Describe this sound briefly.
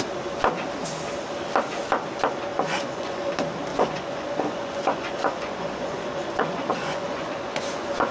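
Knife chopping fresh fruit on a cutting board.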